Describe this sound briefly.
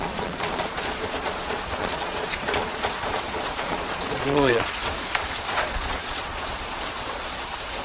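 Steady rain falling, growing heavier: a continuous hiss thick with the ticks of individual drops striking nearby surfaces.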